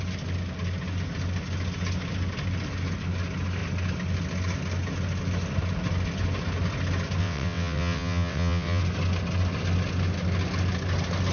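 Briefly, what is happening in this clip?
Rice combine harvester at work.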